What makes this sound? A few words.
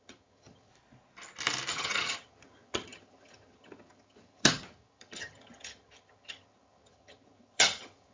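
plastic building pieces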